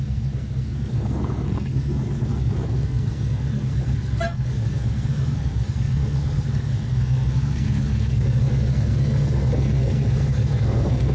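Low, steady engine rumble of trucks running, growing louder about seven seconds in. A short horn toot sounds about four and a half seconds in.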